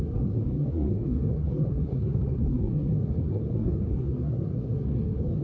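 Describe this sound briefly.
Steady cabin noise of a jet airliner on descent: engine and airflow rumble heard from inside the cabin, with a faint steady hum running through it.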